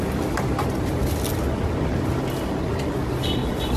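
Kia Sorento's engine idling with a steady low rumble, and a few light clicks from the door's plastic trim panel being handled about half a second in.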